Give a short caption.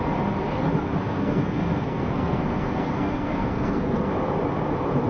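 JR East 205-600 series electric train running at speed, heard from inside the car: a steady, loud rolling rumble of wheels and running gear.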